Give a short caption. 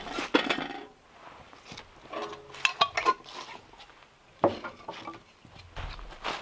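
Metal cookware clinking and knocking on an outdoor stove counter, in several short clusters of sharp clinks with a little ringing.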